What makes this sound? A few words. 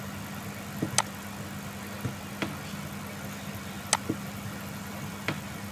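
computer mouse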